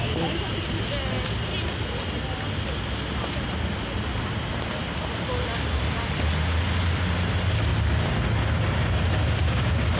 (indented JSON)
{
  "title": "walking with GPS positioning device, Aporee workshop",
  "date": "2010-02-01 13:12:00",
  "description": "radio aporee sound tracks workshop GPS positioning walk part 3",
  "latitude": "52.52",
  "longitude": "13.41",
  "altitude": "39",
  "timezone": "Europe/Tallinn"
}